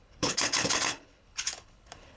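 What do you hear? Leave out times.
An airsoft electric rifle fires in bursts of rapid clicks: two longer bursts.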